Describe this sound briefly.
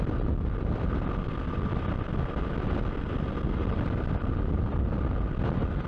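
Motorcycle cruising at road speed: the engine runs steadily under a heavy rush of wind and road noise, with a steady high whine.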